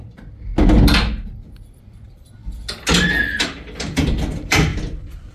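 A metal-framed door banging shut about a second in, followed by a few smaller knocks and rattles.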